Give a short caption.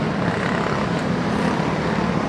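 A pack of quarter midget race cars with small Honda engines racing around a small oval, many engines buzzing at once in a steady drone.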